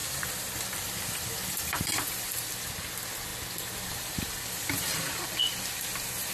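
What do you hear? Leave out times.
Chicken and potato chips deep-frying in a pan of hot oil: a steady sizzle and bubbling, with a few sharp clicks of a metal slotted skimmer against the pan.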